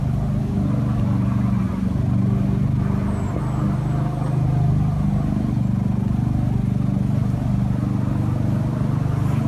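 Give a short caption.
A steady low mechanical hum with a few constant pitches, the kind made by engines or machinery running at a distance.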